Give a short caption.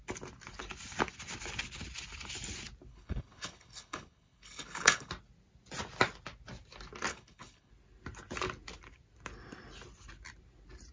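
A large white paper envelope being torn open, rustling.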